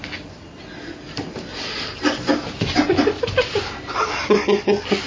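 A dog panting and making short, low vocal noises while play-fighting with a kitten, starting about one and a half seconds in, with a few louder, sharper huffs near the end.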